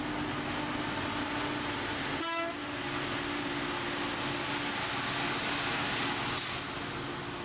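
Steady engine drone and road noise of a vehicle on the highway, heard from a dashcam, with a single short horn toot about two seconds in and a brief hiss near the end.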